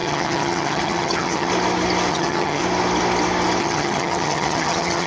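Aquarium filter running: a steady rush of moving water with a low, even hum underneath.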